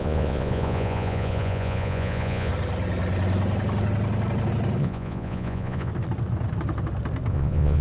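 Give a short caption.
Continental R-975 C4 nine-cylinder radial engine of an M4 Sherman tank running at low revs with an irregular beat. Its pitch shifts a few times along the way.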